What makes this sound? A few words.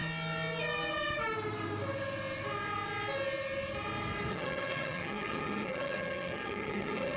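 fire engine siren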